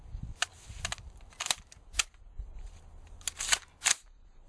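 A series of sharp metallic clicks and clacks from a DoubleStar AR-15 rifle being handled, with its action and magazine worked by hand. There are about eight irregular clicks, the loudest close together around three and a half to four seconds in.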